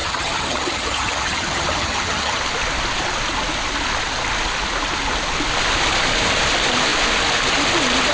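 Water falling and splashing down a small rock waterfall as a steady rushing. It grows louder and brighter about halfway through.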